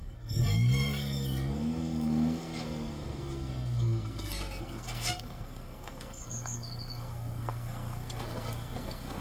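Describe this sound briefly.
Small pickup truck engine starting.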